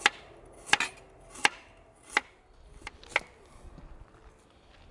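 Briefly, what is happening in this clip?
Kitchen knife slicing a carrot into rounds on a wooden cutting board.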